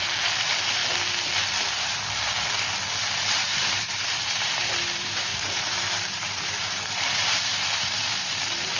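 Chopped okra frying in oil in a kadai, a steady sizzle, while a spatula stirs it around the pan.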